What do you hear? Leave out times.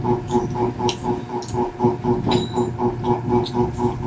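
Eating sounds.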